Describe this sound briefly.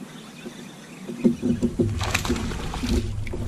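Outdoor sound on an aluminium jon boat while a fish is fought on rod and reel.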